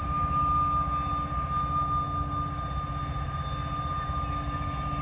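A Norfolk Southern diesel freight locomotive running under load as it crawls slowly along the curve with a long train of loaded hopper cars. A deep, steady engine rumble carries a steady high-pitched whine.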